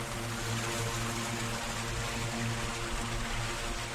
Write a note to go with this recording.
Sedimentation lakes of Počerady Power plant.